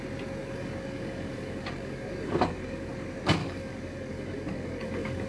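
Backhoe's diesel engine running steadily with a constant whine, and two sharp knocks about a second apart a little before the middle.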